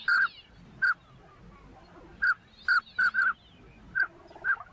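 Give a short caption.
Northern pintail calls: short whistled notes repeated in quick clusters, with rougher calls mixed among them.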